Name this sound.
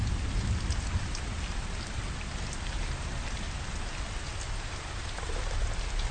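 rain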